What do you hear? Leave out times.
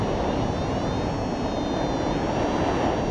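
Airflow of a paraglider in flight rushing over the camera microphone: a loud, steady wind noise with small swells and dips.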